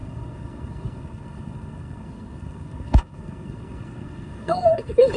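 Low, steady outdoor background noise with a faint hum, broken a little over two and a half seconds in by a single sharp click. A high-pitched voice starts near the end.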